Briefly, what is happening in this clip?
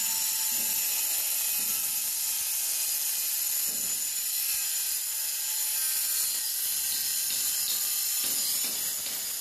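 Handheld angle grinder cutting through a red floor tile: a steady high whine over a continuous hiss as the disc bites into the tile.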